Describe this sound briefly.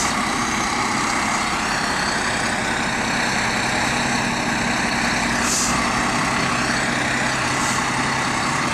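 Dennis Sabre fire engine's diesel engine running at idle.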